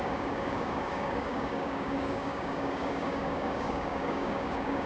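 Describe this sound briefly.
E217-series commuter EMU running at steady speed, heard from inside the motor car MoHa E217-15: continuous wheel-on-rail rumble with a steady low hum.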